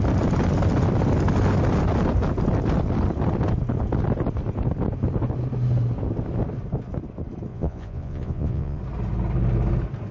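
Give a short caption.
P-51D Mustang's Packard Merlin V-12 engine running at idle, heard from the cockpit with wind on the microphone.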